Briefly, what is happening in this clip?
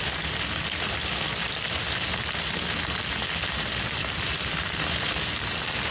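Chicken skewers frying in hot oil in a pan.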